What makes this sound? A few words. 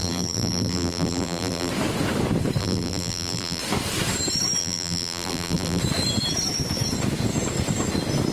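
train wheels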